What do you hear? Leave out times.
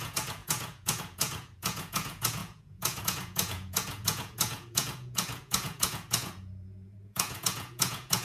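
Hermes Baby portable typewriter being typed on.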